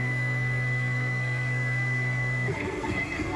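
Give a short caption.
Ender 3 3D printer working as a pen plotter, its stepper motors moving the pen.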